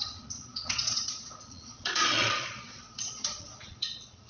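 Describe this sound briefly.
Wet fingers dipping into a small steel bowl of salted water and dabbing it onto rolled naan dough: a run of soft, irregular pats.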